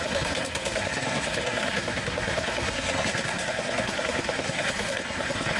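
A fishing boat's engine running steadily, with a fast, even chugging pulse.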